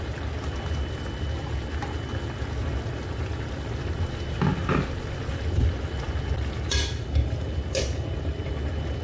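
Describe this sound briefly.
Mussels cooking in a wok.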